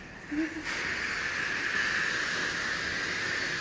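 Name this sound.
pressure washer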